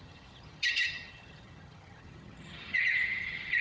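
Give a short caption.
Small birds singing.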